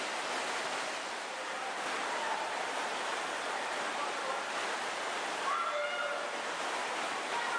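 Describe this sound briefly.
Steady rush of fast-flowing water in an artificial wild-water rafting channel, with voices and children's calls over it.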